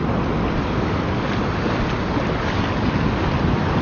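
Ocean surf washing in over the shallows, a steady rushing wash with no distinct breaks, and wind rumbling on the microphone.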